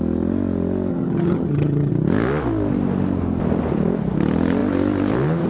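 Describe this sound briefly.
Dirt bike engine ridden hard off-road.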